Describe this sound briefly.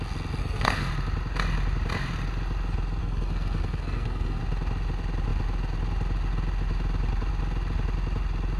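Motocross dirt bike engine running steadily.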